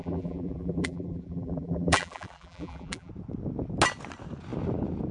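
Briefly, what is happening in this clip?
Cobra CA .380 ACP semi-automatic pistol firing four shots at uneven intervals, with two fainter sharp clicks between them. Wind rumbles on the microphone.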